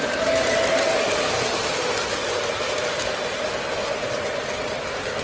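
Lionel O-gauge model train running past on its track: a steady rumble of wheels and motor, loudest a second or two in as the cars pass close.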